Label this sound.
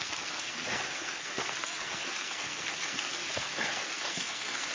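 stream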